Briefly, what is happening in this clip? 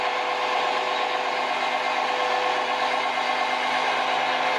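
Liebherr mobile crane's diesel engine running steadily under load while lifting and slewing a heavy steel turntable deck, with a steady whine over the engine noise.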